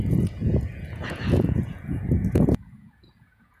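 Wind buffeting a phone's microphone in a snowstorm, a gusty low rumble with a few clicks, cut off abruptly about three quarters of the way in and followed by a much quieter stretch.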